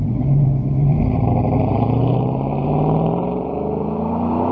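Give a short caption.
Pickup truck's V8 exhaust under hard acceleration while the truck pulls away.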